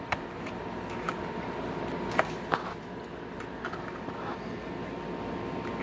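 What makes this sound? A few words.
laptop cover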